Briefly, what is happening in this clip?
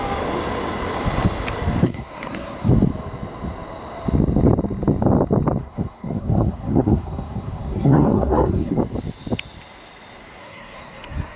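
Gatwick Express Class 387 electric multiple unit pulling out and running away from the platform.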